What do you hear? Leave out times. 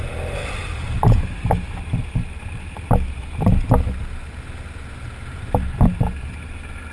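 A motorcycle engine idles with a low, steady hum.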